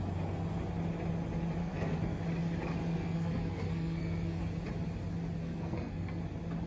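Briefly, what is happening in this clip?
Diesel engine of heavy earthmoving machinery running steadily at constant speed, with a low, even pitch.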